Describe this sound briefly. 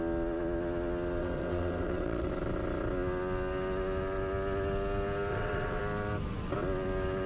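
Kawasaki Ninja RR sport bike's engine heard from the rider's seat on the move, its note climbing slowly in pitch between several brief breaks, as the throttle is worked through the gears. There is a steady rush of wind and road noise underneath.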